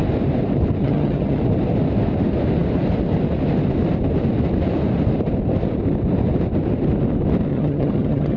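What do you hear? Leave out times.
Strong wind buffeting the microphone: a loud, steady low rumble with no letup.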